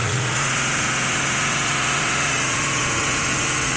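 Case IH JX55T tractor's diesel engine just after starting: it rises briefly in pitch in the first half second, then settles into a steady idle.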